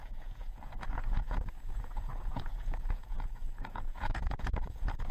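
Mountain bike running fast down a rough dirt and rock trail: a constant rumble of tyres and wind on the microphone, with a dense, irregular clatter of knocks and rattles as the bike is jolted over the rocks and roots.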